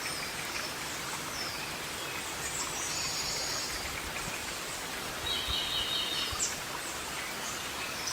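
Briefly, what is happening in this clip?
Forest ambience.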